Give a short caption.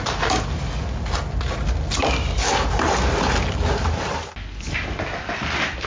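Wet rapid-set cement being scooped from a bucket and packed into a channel in a concrete screed over buried pipes.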